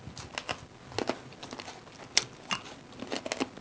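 Close-up eating sounds: chewing and wet mouth smacks of people eating rice and chicken gravy by hand, with irregular short clicks, the sharpest about two and a half seconds in.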